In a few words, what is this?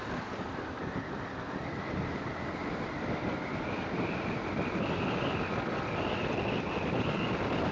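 motorcycle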